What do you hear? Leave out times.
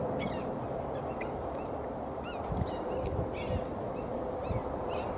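Wild birds calling: many short, high chirps repeating over a steady outdoor background hum.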